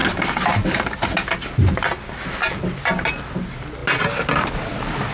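Irregular sharp clicks, knocks and rattles of a collapsible snow shovel's metal blade and shaft being taken off a backpack and handled.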